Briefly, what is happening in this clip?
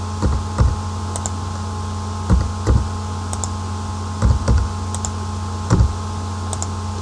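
Computer keyboard keys pressed in short groups of two or three.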